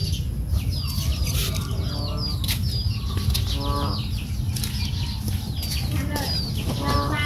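Caged young mynas chirping: a busy run of short, high, downward-sliding chirps, with a lower, fuller call about three and a half seconds in and again near the end. A steady low rumble runs underneath.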